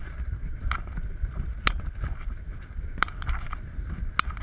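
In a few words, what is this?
camera handling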